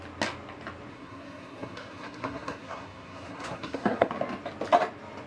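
Toys clattering and knocking against each other as they are handled and put away, a few scattered knocks at first, then a busier run of sharp clacks in the second half.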